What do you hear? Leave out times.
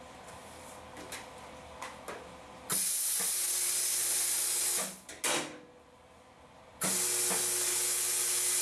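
Snap-on YA2225 plasma cutter with an Alpha 3A air torch cutting sheet steel: a loud steady hiss of the air and arc.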